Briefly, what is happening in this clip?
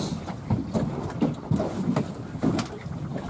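Wind buffeting the microphone and choppy water slapping against a small boat's hull, in uneven gusts and splashes.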